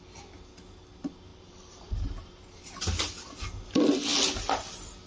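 Hollow plastic containers of a gravity water purifier being handled and moved: a few knocks and clatters in the second half, with soft thumps of the plastic being set down.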